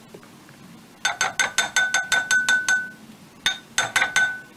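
A small ceramic ramekin tapped rapidly against the rim of a glass measuring jug to knock ground spices out: a run of about a dozen quick clinks, some six a second, with the glass ringing, then a short pause and about five more.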